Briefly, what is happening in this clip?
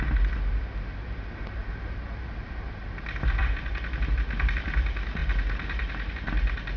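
Low outdoor rumble of wind on the camera microphone, broken by a few scattered knocks.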